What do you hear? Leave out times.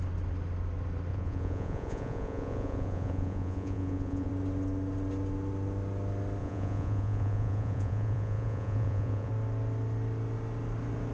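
MGF race car's engine heard from inside the cabin under racing load, its note climbing under acceleration and dropping back at each lift or gear change, over road and wind noise. The revs are held to about 6,000–7,000 rpm to spare the engine after a head-gasket scare.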